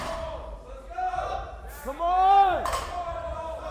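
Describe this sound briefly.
Men shouting and yelling encouragement at a lifter during a heavy deadlift, in loud wordless bursts. Four sharp bangs come through the shouting, typical of a loaded iron-plate barbell hitting the floor.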